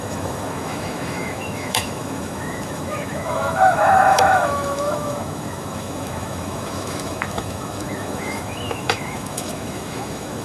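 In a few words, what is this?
rooster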